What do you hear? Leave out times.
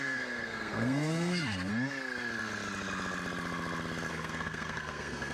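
Two-stroke clearing saw (brush cutter with a circular blade) revving up and dropping back in short bursts, over and over, as it cuts through small birch stems and brush.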